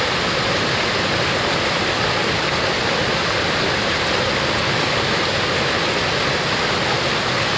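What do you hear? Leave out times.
Small waterfall pouring over boulders into a shallow rocky stream, giving a steady, even rush of water.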